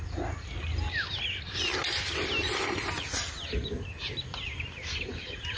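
Birds chirping faintly, many short rising and falling calls, with a few light clicks in between.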